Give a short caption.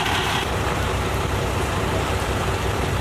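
Fire truck engine idling steadily with a low, even rumble.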